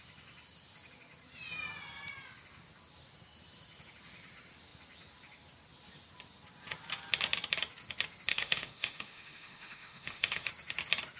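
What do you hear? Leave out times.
Rapid clicks and rattles from a baby mongoose moving around a wire cage and its metal food bowl, over a steady high-pitched whine.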